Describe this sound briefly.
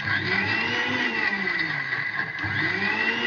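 Electric kitchen mixer-grinder running steadily.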